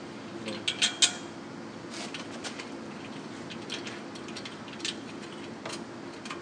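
Metal exhaust pipes and flanges clinking and tapping against each other as they are fitted together by hand, with a cluster of sharper clicks about half a second in. A steady low hum runs underneath.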